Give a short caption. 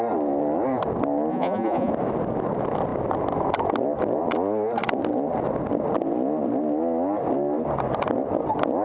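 250 cc dirt bike engine running hard off-road, its pitch rising and falling over and over with the throttle, with scattered sharp clicks and clatter.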